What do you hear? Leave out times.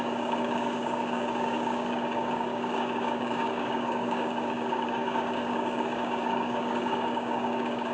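Wood lathe running at a steady speed, its motor giving a constant hum with a few steady tones, while a rag is held against the spinning black walnut jar to apply the finish.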